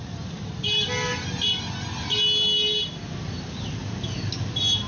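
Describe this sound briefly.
Steady noise of road traffic passing, with vehicle horns honking several times.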